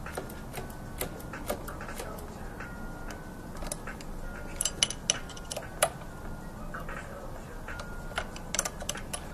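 Irregular light clicks and taps of hand work on a motorcycle brake caliper and lever during brake bleeding, with brief faint squeaks in between.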